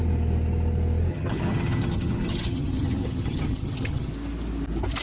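Bobcat E42 mini excavator's diesel engine running under hydraulic load, its note shifting about one and a half seconds in, while it drags cut cedar trees out of a pile, with branches cracking and snapping several times.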